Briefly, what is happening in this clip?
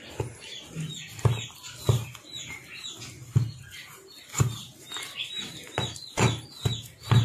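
Metal spoon stirring a stiff flour-and-fenugreek mixture in a ribbed glass bowl, knocking and scraping against the glass in irregular strokes.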